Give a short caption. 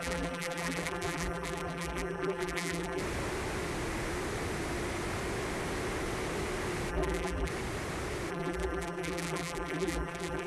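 Motor and propeller of an RC model aircraft, recorded in flight by its onboard camera.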